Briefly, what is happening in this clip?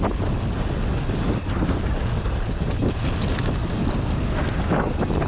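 Wind rushing over the microphone of a camera on a mountain bike riding fast down a dirt trail, with tyre noise and frequent short knocks and rattles from the bike over bumps.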